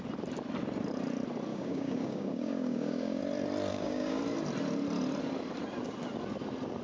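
Motorcycle engine running on the move, its pitch wavering up and down in the middle, over a steady rush of road and air noise.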